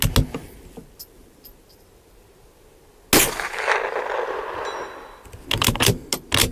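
Bergara B14R bolt-action .22 LR rifle: the bolt is worked with a quick run of metallic clicks, a single shot goes off about three seconds in and echoes for a couple of seconds, then the bolt is cycled again with another run of clicks near the end.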